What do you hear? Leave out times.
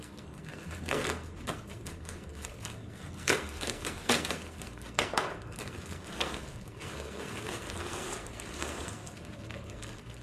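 Plastic bag of cardboard jigsaw puzzle pieces crinkling as it is handled, opened and emptied, with the pieces spilling onto a table.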